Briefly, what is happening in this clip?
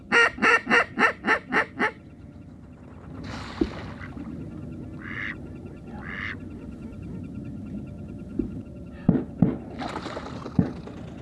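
Mallard quacking.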